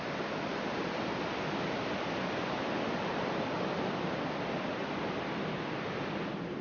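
Surf breaking and washing up a sandy beach: a steady, even rush of waves with no single wave standing out.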